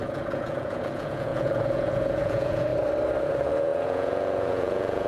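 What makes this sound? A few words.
outboard motor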